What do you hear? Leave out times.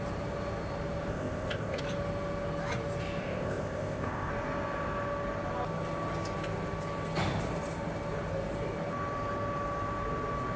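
Factory floor machinery running with a steady hum and two steady tones. Scattered light clicks and knocks come from handling parts at an electric-motor stator assembly station.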